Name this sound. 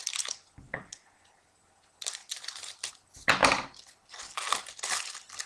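foil wrapper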